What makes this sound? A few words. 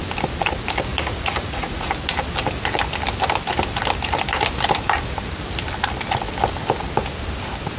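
spoon stirring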